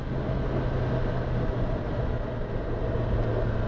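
Kawasaki ZX-10R's four-cylinder engine running steadily at city speed, heard from the saddle as a constant low hum under heavy wind rush, the bike easing off slightly as it slows.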